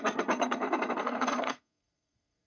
Sound effects > Other
Coin Spin Drop 01
The sound of a commemorative coin doing a slight spin and the wabbling before coming to a stop.
Coin, Fall, Metal, Spin, Wabble